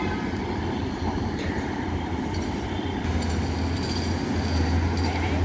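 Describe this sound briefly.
Caterpillar tracked hydraulic excavator working in wet mud, its diesel engine running with a steady deep drone. A few faint knocks come through now and then.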